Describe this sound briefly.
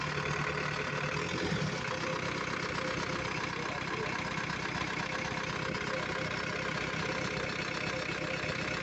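Diesel engine of a Cat 422E backhoe loader running steadily, with the alternator now charging.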